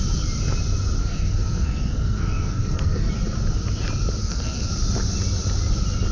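Brood X periodical cicadas droning in a steady, unbroken chorus, with short bird chirps and footsteps on a dirt trail under it, and a low rumble throughout.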